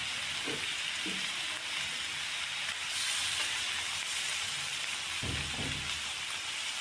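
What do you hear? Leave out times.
Chopped duck stir-fried in a wok with garlic and ginger.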